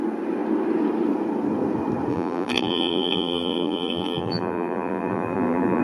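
Boeing 747-400 freighter's four GE CF6-80C2B1F turbofans at takeoff power, a steady jet roar growing louder as the plane climbs out. A short high whine, with a click at each end, sounds about two and a half seconds in.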